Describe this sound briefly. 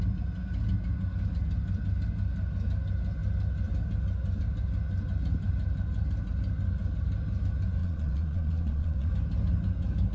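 Ford Bronco's engine running low and steady as the truck crawls slowly over slickrock, heard from inside the cab, with a faint steady whine above the rumble.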